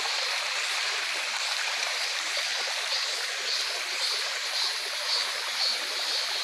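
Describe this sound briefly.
Mountain stream water rushing steadily over rocks, with cicadas singing over it.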